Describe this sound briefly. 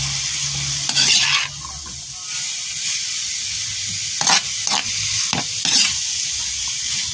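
Sliced bitter gourd (ampalaya) sizzling as it fries in a metal pan, with a steady hiss. A cooking utensil scrapes and clacks against the pan in irregular clusters of sharp strokes as the gourd is stirred.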